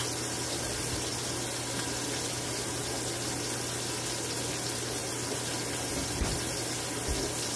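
Country-style pork ribs sizzling steadily in a stainless steel pan over a high gas flame, with a single light tap about six seconds in.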